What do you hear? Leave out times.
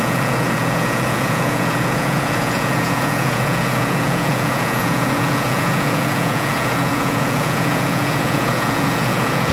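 Heavy engine of a large tracked telehandler running steadily with an even low hum.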